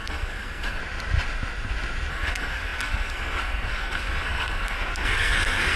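Freezing rain outdoors: a steady hiss with scattered sharp ticks, over a low rumble of wind on the microphone. The hiss grows a little louder near the end.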